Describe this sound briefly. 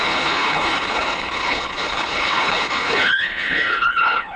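Noisy field recording.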